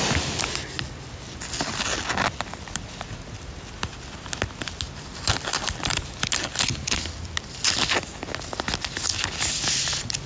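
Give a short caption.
Thin clear plastic card sleeve crinkling and rustling in the hands as a trading card is slid into it: a faint run of small crackles and clicks.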